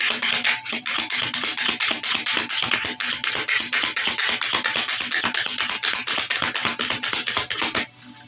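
Tarot deck being shuffled by hand: a fast, even run of card clicks, about ten a second, that stops about a second before the end.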